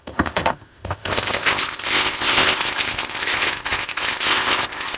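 A clear plastic packaging bag crinkling as toy parts are handled and unpacked, after a few light plastic clicks and knocks in the first second.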